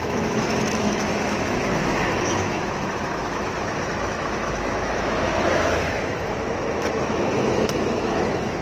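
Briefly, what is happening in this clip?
Road traffic with trucks and cars going by, the noise swelling several times as vehicles pass.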